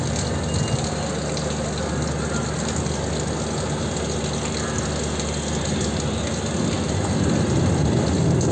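Thunder rolling low and deep, building from about seven seconds in to its loudest near the end, over a steady background rush of storm noise.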